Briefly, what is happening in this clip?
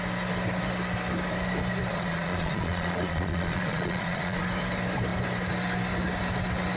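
Inboard engine of a motorised outrigger boat (bangka) running steadily under way, a constant low drone with a steady pitch.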